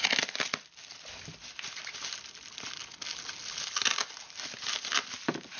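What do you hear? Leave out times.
Plastic bubble wrap crinkling as it is handled and torn open by hand, a dense, irregular run of crackles with no let-up.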